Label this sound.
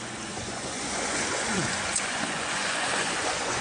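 waves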